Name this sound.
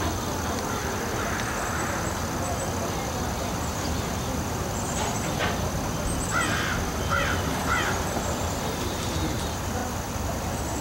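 birds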